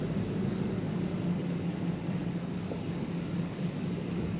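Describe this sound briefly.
Dump truck's engine running.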